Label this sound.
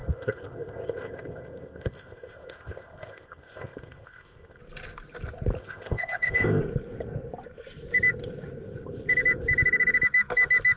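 metal detector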